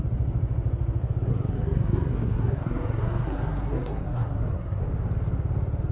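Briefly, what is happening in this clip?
Bajaj Dominar 400 motorcycle's single-cylinder engine running steadily at low road speed, heard from on the bike as an even pulsing rumble with road and wind noise.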